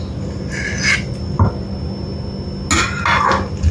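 Metal spatula scraping and clinking against a glass baking dish as a portion is lifted out: a brief scrape about a second in, a soft knock, then two sharp clinks near the three-second mark.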